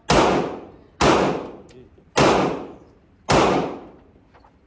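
Four gunshots, about one a second, each echoing off the walls of an indoor shooting range. A faint repeating high beep starts near the end.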